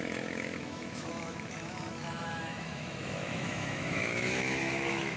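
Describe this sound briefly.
Scooters and small motorcycles riding past through a bend, their engine notes rising and falling in pitch as each goes by.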